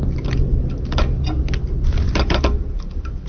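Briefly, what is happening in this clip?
Great spotted woodpecker pecking at food on a feeder: irregular sharp taps and knocks, with a few short high bird chirps.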